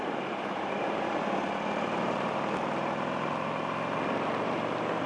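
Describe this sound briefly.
Buell XB9SX's air-cooled V-twin engine running on the move, its pitch climbing and dropping several times as the bike accelerates and backs off.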